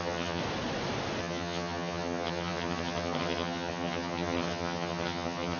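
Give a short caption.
Cascade waterfall rushing over stepped rock slabs: a steady, even rush of white water that does not change.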